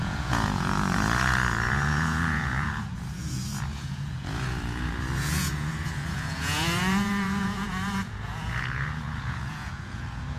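Motocross dirt bike engines revving hard through a corner, their pitch climbing and dropping several times as the throttle is opened and shut, loudest about half a second in and again about six and a half seconds in, with other bikes running in the background.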